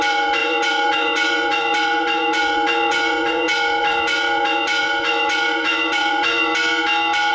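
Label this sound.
church bell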